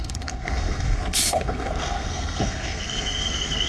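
A spinning reel being cranked, its gears giving a thin, wavering whine from about two seconds in, over steady wind rumble on the microphone. A short burst of noise comes about one and a half seconds in.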